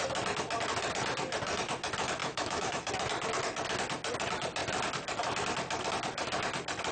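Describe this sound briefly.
Speed bag punched with gloved fists in a fast, steady rhythm, knocking rapidly against its round wooden rebound board.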